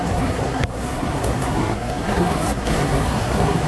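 Steady background room noise: a low rumble and hiss with a faint steady hum, briefly dipping just under a second in.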